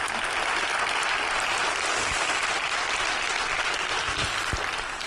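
Audience applauding: a steady, fairly faint patter of many hands clapping that thins out near the end.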